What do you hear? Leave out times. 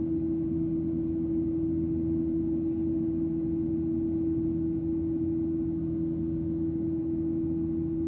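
Cabin noise of a Boeing 737-800 in its climb after takeoff: the CFM56-7B turbofans' steady drone and the rush of air, with one strong steady hum over a low rumble.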